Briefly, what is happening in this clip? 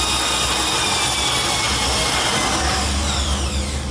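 A high-speed motor whirring with a hiss, switched on suddenly, running steadily.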